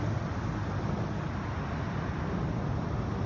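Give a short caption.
Steady rumble of road traffic on the elevated highway overhead.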